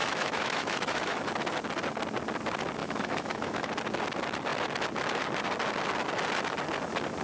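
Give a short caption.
Steady rush of wind buffeting the microphone and water spray from a motorboat running at speed, with the boat's engine running underneath.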